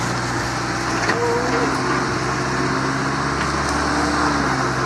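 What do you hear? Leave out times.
Pickup truck engine running and revving, its pitch rising and falling, as it strains under load to climb a slippery slope it cannot get up.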